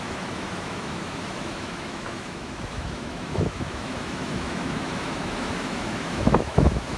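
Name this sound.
ocean waves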